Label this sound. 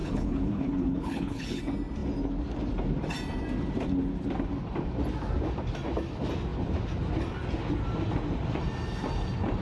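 freight train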